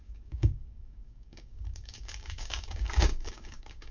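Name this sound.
card pack wrapper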